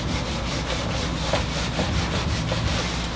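A whiteboard being wiped clean of marker: quick, repeated rubbing strokes across the board's surface.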